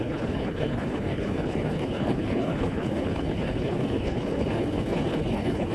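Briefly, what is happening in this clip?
Race car engine running at racing speed, heard from inside the car's cockpit: a loud, steady drone without let-up.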